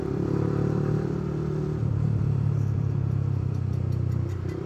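Yamaha R15 V3's 155 cc single-cylinder engine running at low road speed. Its note changes about two seconds in and again near the end.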